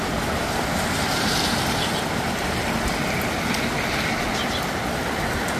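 Rain falling in wind: a steady rushing noise with a few faint ticks of drops.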